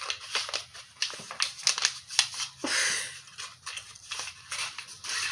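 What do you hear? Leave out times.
A brush's white sleeve wrapper being handled and crinkled, giving many small crackles and clicks.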